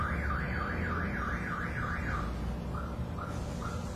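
Car alarm sounding: a siren tone wailing up and down about three times a second, switching about two and a half seconds in to short repeated chirps, over a steady low rumble.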